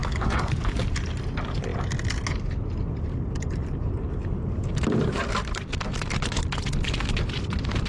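Handling noise as a small halibut is brought aboard a kayak on the line: scattered clicks and clatter over a low steady rumble, with one louder thump about five seconds in.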